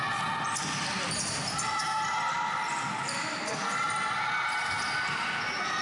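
Basketball bouncing on a hardwood court during play, with players' voices, echoing in a large sports hall.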